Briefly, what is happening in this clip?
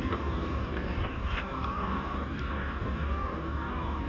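Power liftgate of a 2015 Ford Expedition opening.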